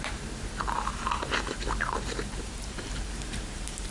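Fingernails and fingers handling a small plastic jar and its lid: a few sharp clicks and taps among soft crackly rustles.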